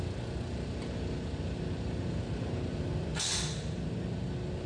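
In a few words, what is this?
rifle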